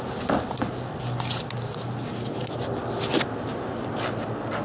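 Handling noise as a camera is set down on a carpeted floor: one sharp knock about half a second in, then a few light clicks and rustles that stop after about three and a half seconds. A steady low hum runs underneath.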